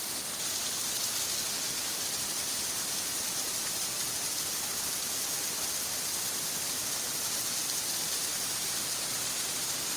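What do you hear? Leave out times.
Small waterfall splashing onto rocks into a stream.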